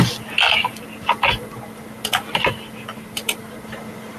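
About a dozen short, irregular computer clicks from a mouse and keyboard, a few at a time with short gaps, the loudest in the first second and a half. A faint steady hum lies underneath.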